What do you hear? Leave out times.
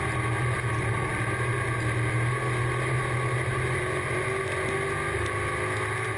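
Dirt-track race car's engine at racing speed, heard from inside the cockpit. It runs loud and continuously.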